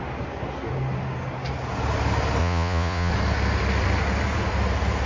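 A motor vehicle passing close by on the street: a low engine rumble and road noise swell about two seconds in and fade near the end.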